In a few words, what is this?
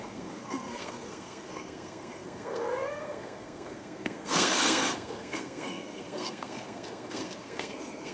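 kitten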